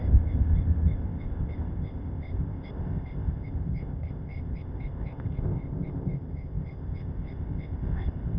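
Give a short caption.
Wind rushing over the microphone in paraglider flight, with a variometer beeping in a regular series of short, high tones that come closer together toward the later part, the beeps signalling the glider climbing in lift.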